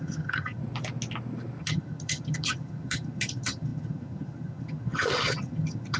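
Small plastic jello-shot cup being peeled open: a run of faint crinkles and clicks from the plastic lid and cup. Near the end comes a brief wet slurp as the gelatin shot is sucked from the cup.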